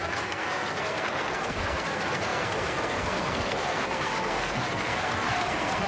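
Large audience applauding steadily, a dense continuous clapping with a few voices in it.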